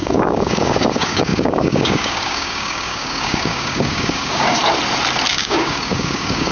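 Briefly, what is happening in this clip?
Flatbed truck's diesel engine running while it drives the hydraulic tilt bed, raising the bed so its load of wrapped lumber slides off the back. The engine's pitch rises and falls a few times early on.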